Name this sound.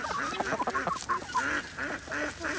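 poultry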